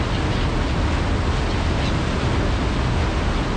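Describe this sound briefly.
Passenger ferry under way: a steady rush of water and wind over a constant low rumble.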